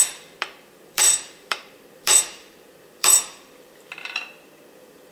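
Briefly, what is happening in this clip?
Hand hammer striking to seat a freshly forged hammer head on its wooden handle, the head resting on a steel swage block.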